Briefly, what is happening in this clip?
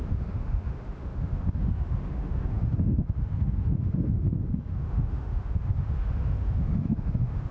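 Wind buffeting the microphone.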